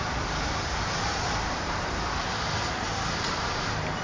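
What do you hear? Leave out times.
Steady mechanical din of industrial sewing machines and their motors running in a garment workshop, an even noise over a low hum.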